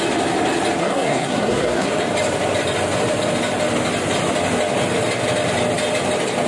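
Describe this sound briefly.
Home-built rubber-roll grain sheller running with grain passing between its rollers: a loud, steady mechanical rush with a steady hum through it.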